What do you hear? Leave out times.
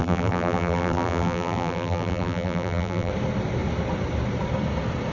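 A desktop laser engraver running while it cuts.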